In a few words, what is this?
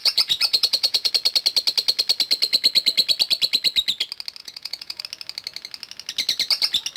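lovebird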